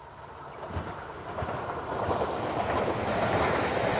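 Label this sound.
train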